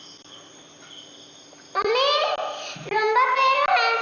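A young child's voice, starting about two seconds in and running on with drawn-out, sliding pitches, after a quiet opening that holds only a faint high steady tone.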